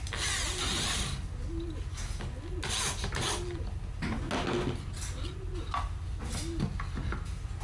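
A corded electric drill briefly runs a bit into a wooden disc for about a second, then a series of sharp wooden knocks and clatter as the wooden toy is handled on the workbench, the loudest knocks about four and a half seconds in.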